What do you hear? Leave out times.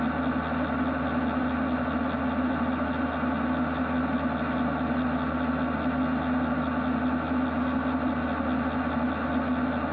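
Machining centre spindle turning a long vibration-dampened boring bar that is cutting a bore in grey cast iron: a steady, even machining noise with one constant low hum over a continuous hiss, at a level that does not change.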